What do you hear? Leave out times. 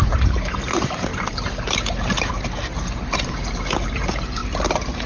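Water sloshing and dripping as a pool skimmer net full of clear plastic eggs is handled.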